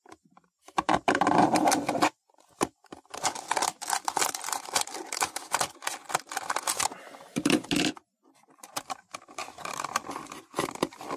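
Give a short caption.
Clear plastic blister packaging crinkling and crackling under the fingers as it is pried loose from its card backing. It goes in irregular stretches with short pauses.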